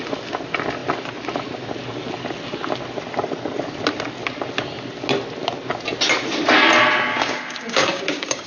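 Water still bubbling in a stainless steel stockpot of pork ribs just taken off the heat, with light clicks of a metal spoon as the foam is skimmed off. About six and a half seconds in, a louder ringing scrape of metal against the pot.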